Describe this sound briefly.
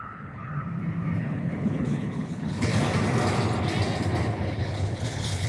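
Runaway Mine Train, a steel mine-train roller coaster, running through the trees.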